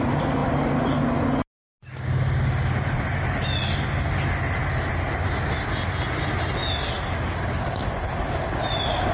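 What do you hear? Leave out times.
Crickets chirping in a steady, evenly repeating chorus over a low background hum.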